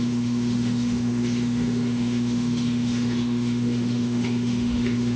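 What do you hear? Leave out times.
Handheld shower head spraying water onto a cat's wet fur: a steady rush of running water with a constant low hum underneath.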